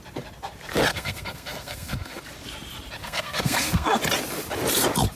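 Akita Inu puppy panting in quick breaths, with two short, louder sounds about four and five seconds in.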